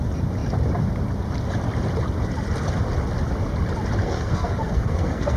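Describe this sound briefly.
Outdoor ambience of wind buffeting the microphone over the gentle wash of lake water, a steady low rumble with no clear calls.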